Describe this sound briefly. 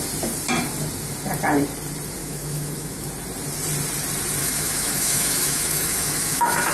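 Shallots and curry leaves sizzling in hot oil in an aluminium kadai, with a steel spoon scraping and clinking against the pan in irregular strokes as it is stirred.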